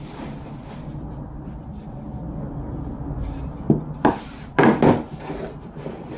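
MDF board being slid and handled on a wooden workbench: quiet rubbing, then four quick knocks of the board against the bench top about three and a half to four and a half seconds in.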